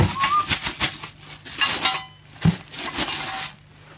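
Clear plastic bag crinkling and rustling in bursts as it is shaken and pulled off a stainless steel cocktail shaker, with a brief squeak near the start and a couple of dull knocks.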